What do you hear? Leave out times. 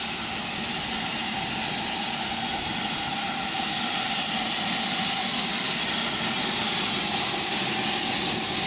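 LMS Jubilee class steam locomotive 5690 Leander hauling coaches slowly through a station, a steady running sound that grows gradually louder as it approaches and draws alongside.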